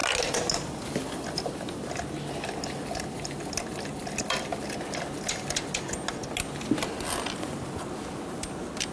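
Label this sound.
ratchet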